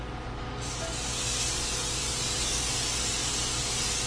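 PAM cooking spray aerosol can spraying a steady hiss into a glass baking dish, greasing it. The spray starts about a second in and runs unbroken for over three seconds.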